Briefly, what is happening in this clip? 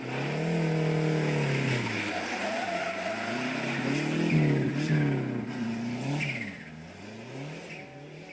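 Rally car engines revving hard, the pitch climbing and dropping again and again through the gear changes as one car after another accelerates past.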